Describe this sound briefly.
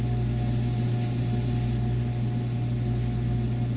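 Steady low electrical hum with a faint higher whine over it, unchanging throughout, from mains-powered equipment running in the workshop.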